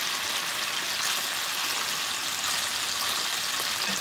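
Chicken pieces and cherry tomatoes sizzling steadily in a soy sauce and sake mixture in a frying pan as the liquid cooks down.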